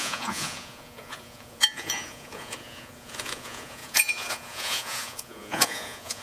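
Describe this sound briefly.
Hand-tool work on a car's brake line fitting and retaining clip.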